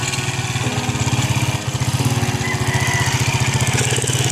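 Honda TMX 155 single-cylinder four-stroke motorcycle engine running at low revs as the bike is ridden slowly, a rapid, even exhaust beat that grows stronger about one and a half seconds in.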